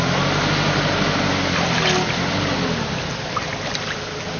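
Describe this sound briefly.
Water splashing and lapping as monkeys swim and thrash in a muddy pond, with a few short sharp splashes.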